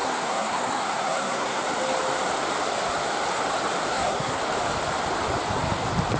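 Steady rush of water running along a stone-lined garden channel. From about halfway in, wind gusts rumble on the microphone, and there is a brief knock near the end.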